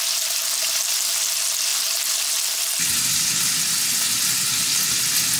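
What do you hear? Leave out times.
Steady sizzling hiss like food frying in a hot pan.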